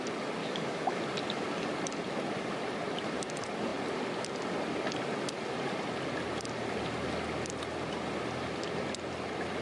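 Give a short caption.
Steady rushing of running water.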